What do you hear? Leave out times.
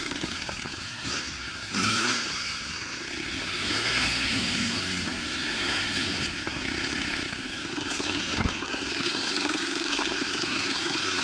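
Yamaha TT-R125 dirt bike's single-cylinder four-stroke engine heard from on board, its revs rising and falling again and again as it is ridden, with scattered knocks and rattles.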